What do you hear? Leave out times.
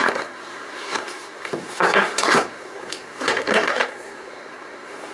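Cardboard smartphone boxes being handled and their seal stickers broken open.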